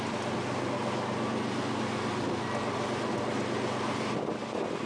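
Boat engine running steadily with a low hum while the boat is under way, over the rush of churning wake water.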